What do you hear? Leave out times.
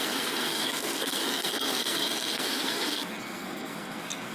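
Hot vegetable oil sizzling steadily as chicken pieces fry and are lifted out with a wire mesh strainer, with a few light ticks.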